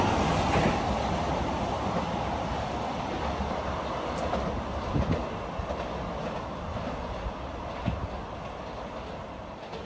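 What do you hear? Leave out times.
Sotetsu 9000 series electric train running through a station at speed without stopping, with the steady noise of wheels on rail.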